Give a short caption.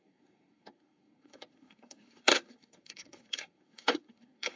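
A faint low hum.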